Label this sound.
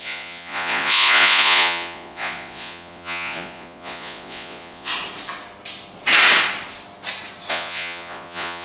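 steel frame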